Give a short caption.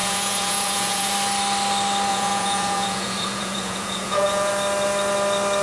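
CNC vertical milling machine cutting a metal block under flood coolant: a steady whine made of several held tones, with the hiss of the coolant spray.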